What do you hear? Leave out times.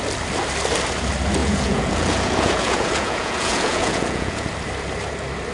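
Ambient noise aboard a fishing boat at sea: a steady low drone with waves washing and wind buffeting the microphone.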